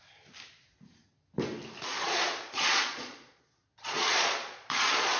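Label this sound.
scraping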